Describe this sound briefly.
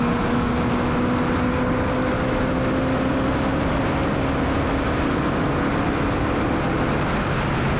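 Formula Vee race car's 1200cc Volkswagen air-cooled flat-four engine running hard, heard onboard under heavy wind noise.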